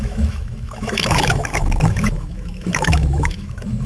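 Sailing dinghy hull rushing through choppy water in strong wind, with wind buffeting the deck-mounted microphone as a constant low rumble. Spray and water splash against the boat about a second in, again around three seconds, and loudest near the end.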